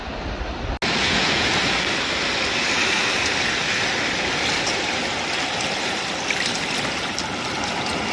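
Steady outdoor shore noise of wind and water hiss. About half a second in it changes abruptly from a low wind rumble to a brighter, even hiss, with a few faint ticks later.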